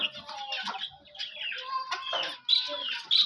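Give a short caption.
Many caged birds calling over one another.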